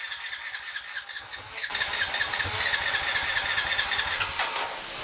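Honda Rancher 350 ATV's single-cylinder engine on a start attempt, turning over in a quick even rhythm. About two seconds in it gets louder and fuller, and near the end a falling whine as it winds down.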